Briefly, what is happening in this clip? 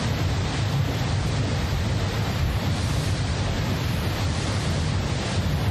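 Experimental noise piece: a loud, steady, dense rush of noise with a heavy low rumble beneath it, unchanging throughout.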